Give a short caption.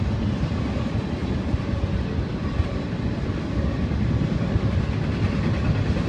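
Double-stack intermodal container train rolling past close by.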